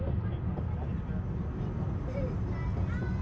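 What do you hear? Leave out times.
Open passenger carriages of the Brienz Rothorn Bahn rack railway running steadily along the track with a continuous low rumble, heard from on board, with passengers talking over it.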